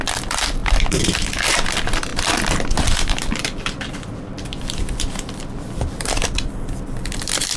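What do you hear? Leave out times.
Plastic Panini Prizm card pack wrappers being torn open and crinkled by hand, in irregular crackling bursts with short quieter pauses between them.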